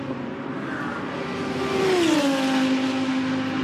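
GT3 race car engines running past a trackside microphone. One car's engine note drops in pitch about two seconds in as it comes by, then holds steady.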